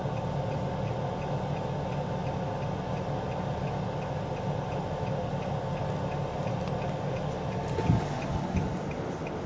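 Vehicle cabin sound: a steady low engine hum with a light, even ticking about two or three times a second. A faint high tone in the background stops near the end.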